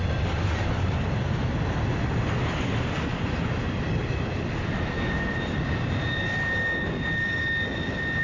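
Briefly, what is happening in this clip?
Union Pacific double-stack container train rolling past close by: a steady low rumble of steel wheels on rail with a few sharp knocks.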